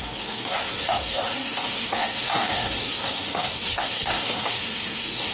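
Chopped onion, tomato and garlic sautéing in oil in a frying pan with a steady sizzle, while a spoon stirs and scrapes through them in short strokes, about two or three a second.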